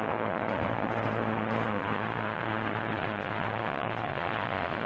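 C-130J Super Hercules turboprop engines and propellers on the landing roll: a steady drone with a constant low hum, fading slowly as the aircraft moves away.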